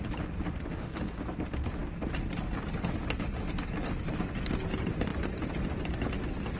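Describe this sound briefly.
Steady rain.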